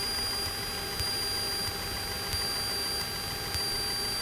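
Low hiss and a steady high electrical whine on a Cessna 210's intercom audio feed, with a faint click about every second and a quarter.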